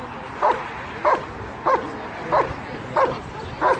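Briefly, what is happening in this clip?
A German Shepherd Dog barking in an even rhythm.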